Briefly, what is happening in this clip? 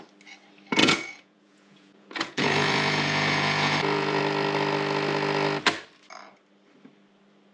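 Kitchen sounds of a coffee being made.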